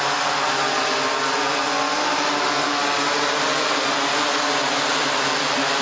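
Six-rotor camera drone hovering close, its propellers buzzing steadily in a whir of several layered tones over a broad rushing hiss.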